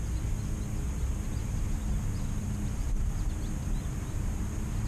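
Steady low rumble and rubbing from a GoPro strapped to a small dog's harness, jostled as the dog moves through grass, with faint high chirps of birds.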